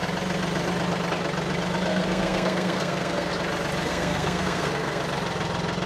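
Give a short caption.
Small farm tractor's engine running steadily at low speed.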